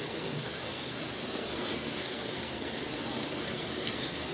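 Steady sizzle of thin-sliced chicken under provolone and buns toasting face down in butter on a Blackstone flat-top griddle.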